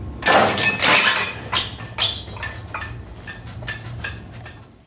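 Steel-plate test weight dropped in a fall-arrest test: two loud metallic crashes about half a second and a second in, then a string of lighter metallic clanks and rattles that die away. A steady low hum runs underneath.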